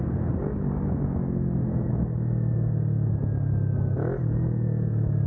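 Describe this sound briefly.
Kawasaki Ninja 250R's parallel-twin engine on the move.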